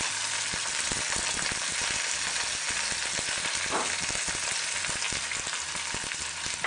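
Boiled babool (acacia) pods frying in hot oil in an aluminium pan: a steady sizzle.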